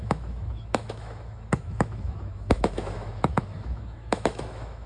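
Aerial fireworks display: shells launching and bursting in a rapid, uneven series of sharp bangs, about three a second, over a steady low rumble.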